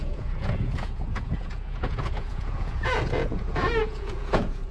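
Maruti Suzuki Swift Dzire's diesel engine running, a steady low rumble heard inside the cabin with scattered small clicks and squeaks. Near the end comes a loud click as the car door is opened, after which the rumble drops and a steady tone remains.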